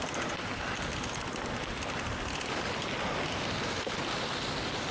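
Mountain bike tyres rolling over a loose gravel trail: a steady crunching hiss sprinkled with many small ticks of grit and stones.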